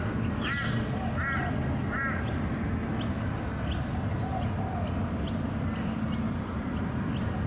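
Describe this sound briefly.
Birds calling over a steady low background hiss.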